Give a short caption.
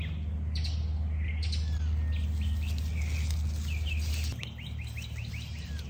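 Wild birds calling.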